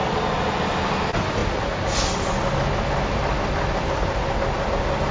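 Mercedes-Benz 8x8 trial truck's turbo-diesel engine running steadily, with a brief high hiss about one and a half seconds in, typical of a truck's air system venting.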